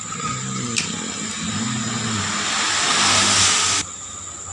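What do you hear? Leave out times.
A person's voice making low, wavering mouth engine noises for the toy vehicles.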